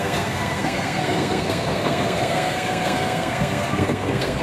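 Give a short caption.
Kubota DC-70 combine harvester's diesel engine running steadily as the machine cuts rice.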